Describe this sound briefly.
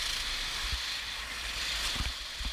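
Racing kart engine running at speed on track, heavily mixed with wind buffeting on the microphone.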